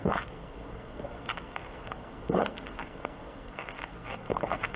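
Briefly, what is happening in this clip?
A person drinking a cocoa drink through a straw from a small carton: sucking and swallowing.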